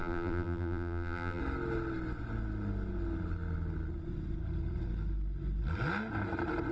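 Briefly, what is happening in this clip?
Porsche 991 Carrera 4S flat-six engine heard through an Akrapovič exhaust.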